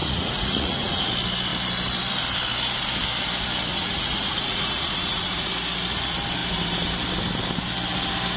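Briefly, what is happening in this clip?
Kubota tractor's diesel engine running steadily as the tractor churns through deep mud and water, with muddy water sloshing around the wheels.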